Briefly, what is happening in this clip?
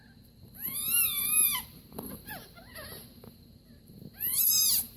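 Newborn kittens mewing as they scramble to nurse.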